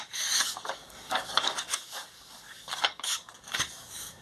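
Sheets of thick paper being picked up and slid across a tabletop, rustling in several short bursts.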